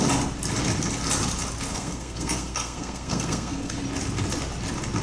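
A small plastic bag crinkling and rustling in several short bouts as it is handled, over a low steady hum.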